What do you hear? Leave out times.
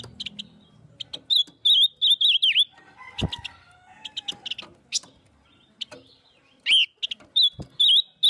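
Silver-eared mesia (pancawarna) singing: repeated phrases of a rapid, very high trill alternating with short, bright descending warbles.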